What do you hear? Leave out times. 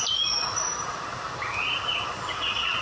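Recorded woodland birdsong played faintly through a tablet's speaker.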